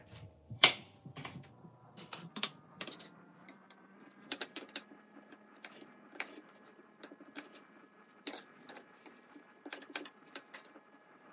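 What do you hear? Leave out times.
Kitchen knife cutting cucumber into strips on a cutting board: irregular sharp knocks of the blade striking the board, a few of them much louder than the rest.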